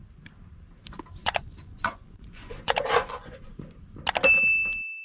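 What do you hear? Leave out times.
Food-preparation handling sounds: a series of separate knocks, clinks and scrapes.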